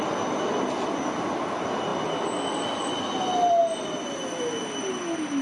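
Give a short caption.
Siemens Combino low-floor tram running in along the rails and braking to a stop.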